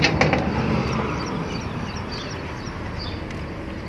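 Outdoor street ambience: a steady low hum of distant traffic with a few faint bird chirps, after a short knock right at the start.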